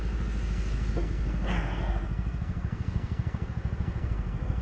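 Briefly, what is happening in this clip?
KTM Duke 390's single-cylinder engine running steadily under way, heard through the rider's helmet microphone.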